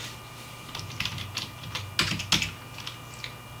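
Computer keyboard being typed on: a faint run of irregular key clicks starting about a second in, as a command is typed into a terminal.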